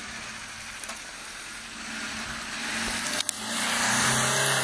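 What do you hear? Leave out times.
Small 4x4's engine pulling under load up a steep dirt slope, with tyres crunching over soil and stones.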